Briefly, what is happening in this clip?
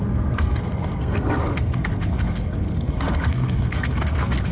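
Mute swans dabbling for grain with their bills in shallow water.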